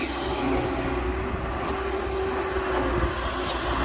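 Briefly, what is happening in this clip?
Heavy diesel earth-moving machinery at work: an excavator's engine with a dump truck alongside, running steadily with a deep low rumble.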